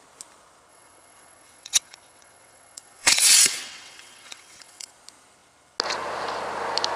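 A single rifle shot fired at a feral hog, one sharp crack with a short echoing tail, about three seconds in, preceded by a faint click. Near the end a steady rushing noise starts abruptly.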